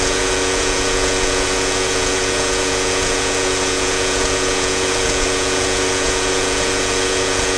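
Steady electrical hum made of several unchanging tones over a low background hiss.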